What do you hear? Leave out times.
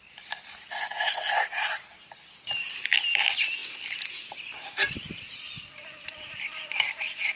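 A kitchen knife splitting raw pig feet on a wooden chopping board: crunching and cracking as the blade works through skin, cartilage and bone, with the blade knocking on the board.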